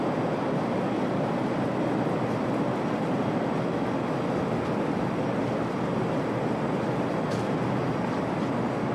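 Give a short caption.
Steady, even background hiss with no distinct events: the gym's room tone.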